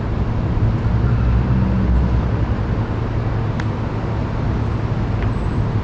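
Low rumble of road traffic, swelling about a second or two in as a vehicle passes, with a couple of faint clicks.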